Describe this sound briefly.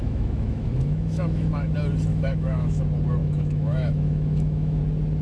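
Car engine and road noise heard from inside the cabin while driving.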